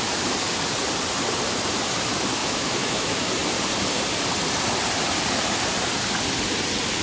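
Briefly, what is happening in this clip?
A low-flow waterfall splashing down over rock ledges: a steady, even rush of falling water.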